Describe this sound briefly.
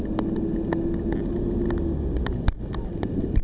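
A van driving fast in pouring rain, with the microphone out of the side window: wind buffeting and raindrops ticking against it over the engine and tyres on the wet road.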